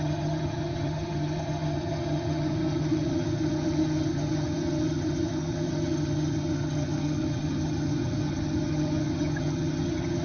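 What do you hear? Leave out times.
Engine running steadily and driving a large two-blade rotor mounted on the roof of a Tofaş Şahin car.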